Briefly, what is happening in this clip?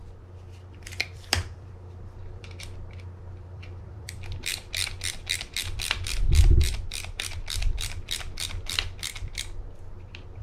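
Small screwdriver driving the bail arm screw into a spinning reel's bail arm.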